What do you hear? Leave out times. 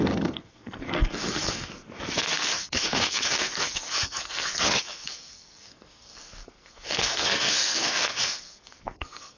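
Fabric rustling and scraping handling noise.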